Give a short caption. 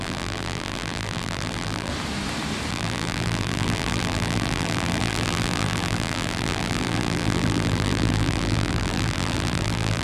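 Steady rain falling, an even hiss throughout.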